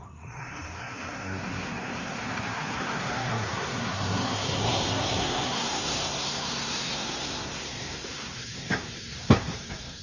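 A rushing noise, with a low hum under it, that swells to a peak about halfway through and then fades, as a passing vehicle does. Two sharp knocks come near the end.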